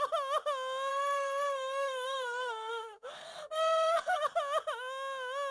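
A woman wailing in long, high, wavering cries of grief, broken once by a short sobbing breath about three seconds in.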